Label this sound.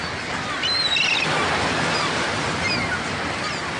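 waves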